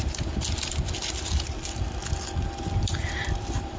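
Handling noise of costume jewelry: a few light clicks and rustles as bangles and paper price-tag cards are picked up and set down, over a low steady hum.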